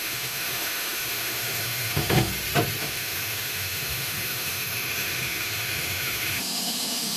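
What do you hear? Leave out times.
Tap water running steadily into a utility sink while metal head studs are rinsed and scrubbed by hand with a rag, with a few light knocks.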